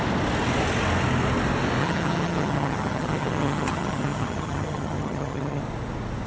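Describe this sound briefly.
Road traffic driving across a level crossing close by: a box truck and several cars passing.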